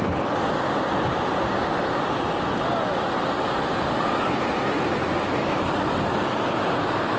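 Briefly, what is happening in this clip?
Steady rush of surf breaking along the beach, mixed with wind on the microphone.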